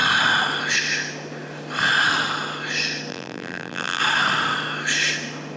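A man imitating snoring into a microphone: three rasping snore breaths about two seconds apart, each followed by a shorter second sound.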